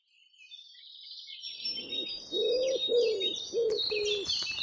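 A dawn-chorus-like mix of small songbirds chirping, fading in from silence, with a dove cooing four low notes from about two and a half seconds in. A run of faint clicks comes near the end.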